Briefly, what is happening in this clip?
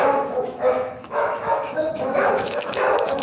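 Dogs barking over and over, many barks overlapping.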